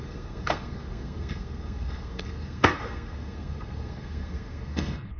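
Three sharp knocks on a butcher's cutting board over a steady low hum, the loudest about two and a half seconds in. The high hiss drops out suddenly near the end.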